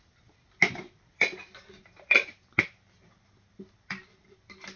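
Sharp clicks and taps of vinyl figures and soda cans being handled and set down on a table, about seven at irregular intervals, over a faint steady hum.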